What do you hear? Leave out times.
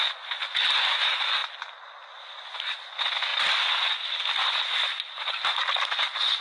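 Harsh crackling and scraping noise, thin and narrow like an old radio.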